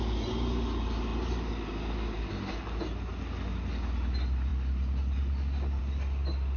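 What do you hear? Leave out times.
Diesel engines of loaded cargo trucks labouring up a gravel incline, a loud low steady drone that grows as one truck draws close and passes.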